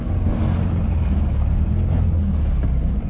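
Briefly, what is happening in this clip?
Outboard motor running as a small boat moves along at sea, with wind buffeting the microphone and water rushing past the hull.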